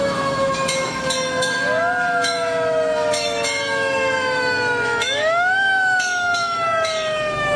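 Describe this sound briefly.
Several antique fire trucks' mechanical sirens wailing and overlapping: each winds up quickly.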